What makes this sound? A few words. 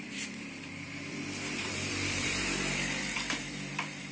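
motorcycle engine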